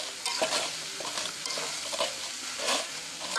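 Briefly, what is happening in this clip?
Food sizzling as it fries in a steel karahi over a wood fire.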